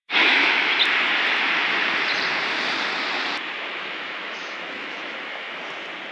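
Steady outdoor rushing hiss with no distinct events. It drops out for an instant at the start, is loudest over the next three seconds, then falls to a softer hiss about three and a half seconds in.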